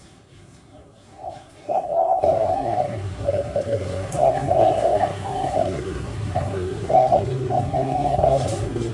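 Kelantan-strain spotted dove (derkuku) cooing in a string of repeated phrases, starting about one and a half seconds in after a short quiet spell. A low steady hum sets in underneath shortly after.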